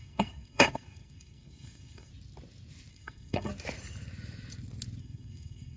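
Cleaver chopping a lime on a wooden chopping board: two sharp knocks about half a second in, the second one louder, then a few faint ticks. Near three and a half seconds in there is a short soft spell of sounds as a lime half is squeezed by hand over a wooden mortar.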